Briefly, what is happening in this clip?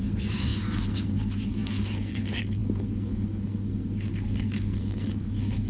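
A steady low hum with faint scattered clicks and rustling as a gloved hand picks up and handles small metal car emblem badges on a cloth.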